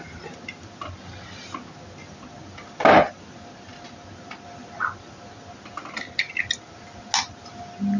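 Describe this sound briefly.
Small plastic clicks, taps and scrapes as a plastic TrackMaster toy engine is worked on with a small screwdriver.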